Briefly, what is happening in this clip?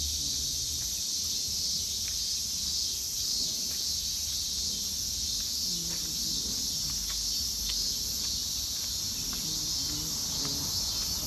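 Steady, high-pitched chorus of insects, unbroken throughout, with a low rumble underneath.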